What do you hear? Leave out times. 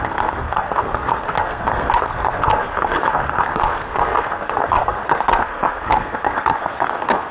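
Hooves of two horses, a Friesian and an Arabian, clip-clopping at a walk on a tarmac lane: a steady stream of overlapping hoofbeats.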